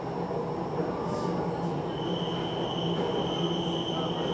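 Jakarta MRT train running along elevated track, heard from inside the passenger car: a steady rumbling ride noise, with a steady high whine coming in about halfway through and holding.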